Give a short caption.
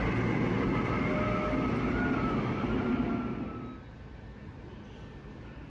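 Seoul Subway Line 5 electric train pulling out of the station. Its inverter-driven traction motors whine in several tones that glide upward in pitch and grow louder as it accelerates.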